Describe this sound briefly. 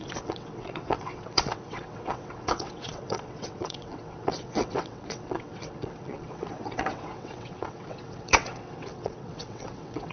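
Close-miked chewing of octopus: wet smacks and mouth clicks at irregular intervals.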